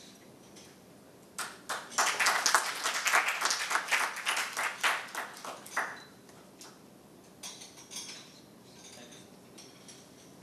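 Audience applauding, starting about one and a half seconds in and dying away after about four seconds, followed by a few faint scattered sounds.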